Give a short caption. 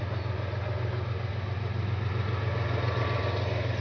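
Diesel-electric freight locomotives of an empty distributed-power train working at full power up a steep grade: a steady, deep engine drone that swells and eases slightly as the train passes.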